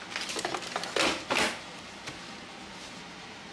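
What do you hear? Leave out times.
A run of sharp clattering knocks from metal tongs and an air fryer basket.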